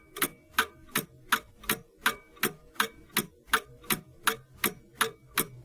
Old Clock Pendulum
This is the sound of an old clock and it's pendulum swinging back and forth. Recorded with a Sound Devices MixPre 3ll in stereo with a pair of Audio Technica AT943 microphones.